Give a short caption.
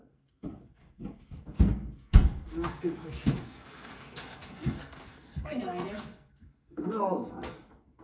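Indistinct voices with scattered knocks and clunks from handling a newly unpacked French-door refrigerator, its doors and drawers opened and shut.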